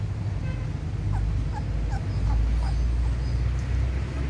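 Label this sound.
puppy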